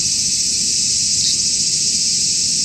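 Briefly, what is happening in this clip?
Steady high-pitched drone of an insect chorus.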